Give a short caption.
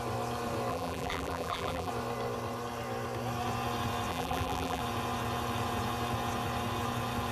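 Smeg stand mixer motor running steadily with a hum as its flat beater creams butter and sugar in the stainless steel bowl.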